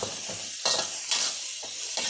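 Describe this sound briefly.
Ranti berries and spice paste sizzling steadily in oil in a wok, with a metal spatula stirring and scraping against the pan in irregular strokes.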